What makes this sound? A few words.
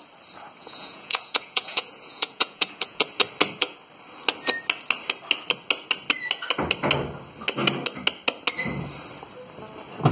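clicks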